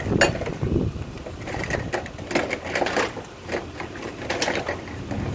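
Landscape weed-barrier fabric rustling and crinkling as it is handled and spread, with irregular clicks and scrapes.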